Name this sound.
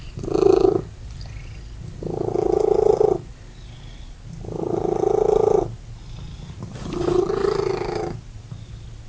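cat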